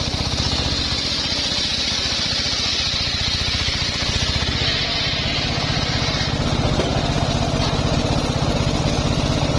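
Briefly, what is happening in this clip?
Homemade engine-driven circular saw bench running, its large blade ripping lengthwise through hardwood logs.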